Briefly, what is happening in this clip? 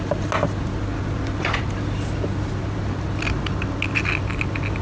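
Handling noise from a wire-wrapped metal fishing-hook rig and pliers: light scratching and rustling, with about half a dozen sharp clicks spread through. A faint steady low hum runs underneath.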